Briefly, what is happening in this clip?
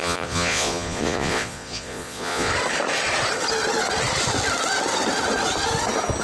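Scale RC rock crawler trucks driving over rough rocks: the whir of their electric motors and geared drivetrains, with tyres and chassis clicking and scraping on stone.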